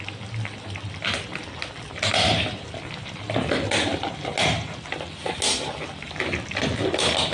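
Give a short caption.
Kitchen clatter of utensils against a cooking pot: irregular sharp clinks and knocks.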